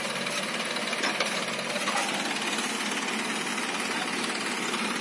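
A JCB backhoe loader's diesel engine running steadily while it digs and loads soil.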